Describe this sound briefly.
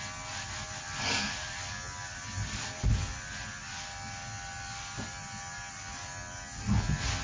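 Electric dog grooming clippers running steadily with an even buzz while clipping an Airedale's coat, with a few low thumps from handling.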